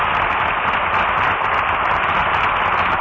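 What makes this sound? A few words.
audience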